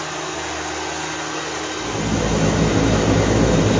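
Aircraft engines running: a steady high whine and hiss, then about two seconds in a louder, deeper engine drone with a steady low hum comes in.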